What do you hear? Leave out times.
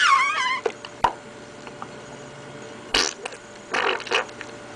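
A small animal's high, squeaky calls.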